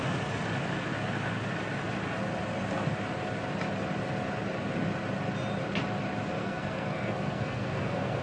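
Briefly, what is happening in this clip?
Truck engine running steadily while the crane works.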